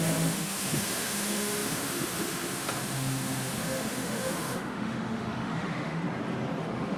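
Hot steel blade hissing and steaming as it is quenched in a water trough: a loud, steady hiss that eases off about four and a half seconds in. A steady low hum runs underneath.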